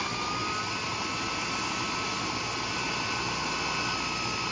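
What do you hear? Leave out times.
Countertop electric blender running steadily, grinding small red chilies with garlic and rosemary leaves into a coarse paste.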